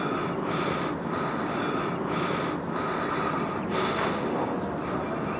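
A cricket chirping steadily, about three short chirps a second with a brief pause about three and a half seconds in, over a quiet night-time hiss.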